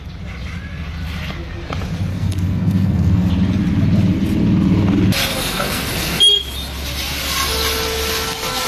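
A low engine-like hum that grows steadily louder and cuts off abruptly; then a steady hiss of water spraying from a washing hose onto a motorcycle, with a sharp click and a short horn-like tone.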